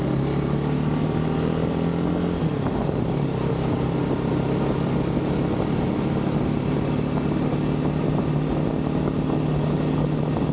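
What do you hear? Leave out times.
GPX motorcycle engine running under way.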